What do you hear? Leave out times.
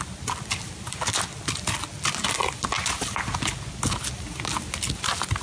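Hooves of a Nez Perce horse walking on gravel and grass.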